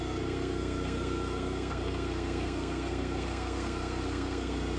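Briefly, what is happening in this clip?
Gas-engine hydraulic log splitter (NorthStar 37-ton) running steadily.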